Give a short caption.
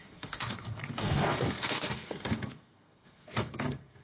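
Irregular knocks, clinks and rubbing of objects being handled, including a metal chalice being rubbed hard with a cloth.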